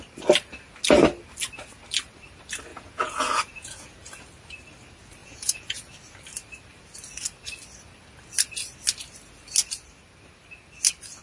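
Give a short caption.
Scattered light clicks and snips of a SOTO cookware pot-gripper handle being opened, closed and handled.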